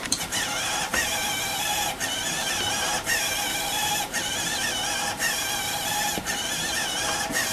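Hobby RC servo motor whining as a servo tester drives it, tilting a 3D-printed motor mount through its range via a tie-rod linkage. The whine wavers up and down in pitch as the servo moves.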